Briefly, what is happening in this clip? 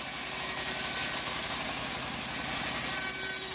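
Homemade bandsaw mill running and ripping a teak log, a steady loud sawing hiss over the machine's drone.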